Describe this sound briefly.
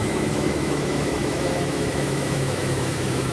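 Mercury 115 four-stroke outboard running steadily, heard from aboard the boat: an even low hum over a steady hiss.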